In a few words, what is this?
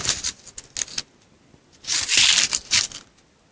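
packaging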